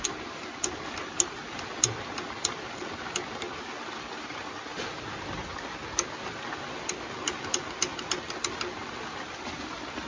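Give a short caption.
Light, sharp ticks.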